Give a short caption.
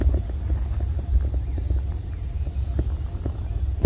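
Steady high-pitched drone of a forest insect chorus, over a low rumble.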